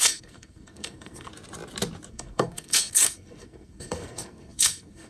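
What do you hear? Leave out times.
Hands pressing strips of tape over loose LED light-kit wires on the inside of a hard plastic RC truck body shell: scattered light clicks and taps of handling, with about five short, sharp rasps of the tape.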